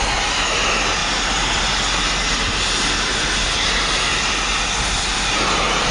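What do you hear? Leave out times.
Gas torch burning with a steady, continuous hiss as its flame is worked over a scrap radiator to melt it out.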